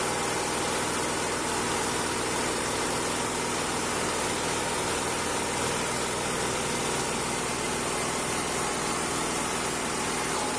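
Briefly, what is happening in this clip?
A small engine drives a hammer mill that runs steadily under load, grinding rice husks into fine feed bran.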